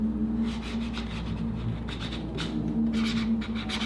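Silver marker scratching across a cardboard cutout in a series of short, faint strokes as a signature is written.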